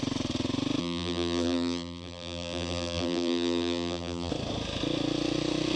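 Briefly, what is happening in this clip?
Trail motorcycle engine running as it is ridden, its note rising and falling with the throttle.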